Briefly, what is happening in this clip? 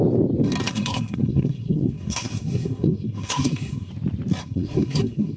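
A shovel digging into stony dirt, the blade scraping and striking soil and stones in several sharp strokes, over a steady low rumble.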